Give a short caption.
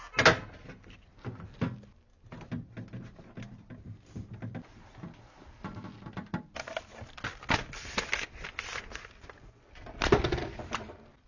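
Knocks, thunks and clatter of a refrigerator's shelves and door being handled.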